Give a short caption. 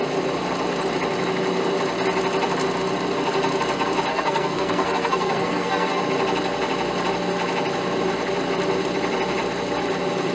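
Drill press motor running steadily while a number 33 drill bit is slowly fed through an oil pan drain plug, boring a small angled vent hole.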